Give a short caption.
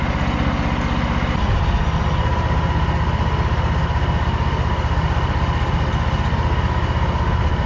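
Frontier OS27 bandsaw mill's petrol engine running steadily under load as the band blade cuts along a Douglas fir log.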